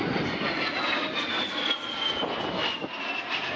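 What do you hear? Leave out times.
Fairchild Republic A-10C Thunderbolt II's twin TF34 turbofan engines flying past.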